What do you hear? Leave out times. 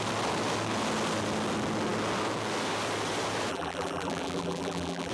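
Loud rushing wind through the open door of a small jump plane in flight, buffeting the microphone, over the steady drone of the aircraft's engine and propeller.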